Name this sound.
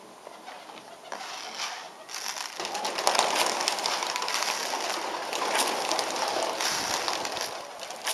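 pigeon wings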